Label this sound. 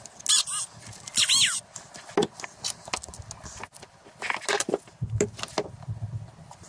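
electric screwdriver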